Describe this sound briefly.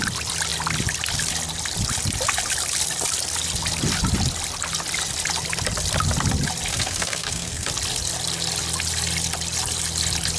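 Evinrude 25 two-stroke outboard running steadily at idle, with cooling water trickling and splashing throughout. It is running without a thermostat, so cooling water flows freely through the head. There are a few light knocks.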